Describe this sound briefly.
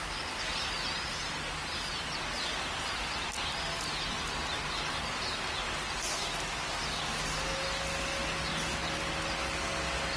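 LDH diesel-hydraulic shunting locomotive's engine running steadily with a low hum, with birds chirping over it.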